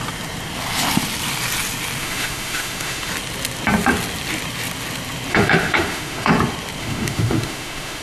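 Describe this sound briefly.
Rolled egg omelette gently sizzling in a rectangular egg roll pan, with sharp clicks and taps of chopsticks against the pan as the omelette is turned and rolled, several coming in quick clusters.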